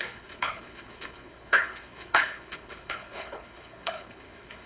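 A spoon scraping and knocking against the inside of an enamelled pan as the last of a thick pie filling is scooped out: a string of irregular clicks and taps, the two loudest a little under and a little over two seconds in.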